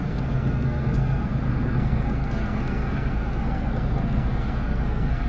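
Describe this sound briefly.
Steady low rumble of freeway traffic, with a faint engine hum.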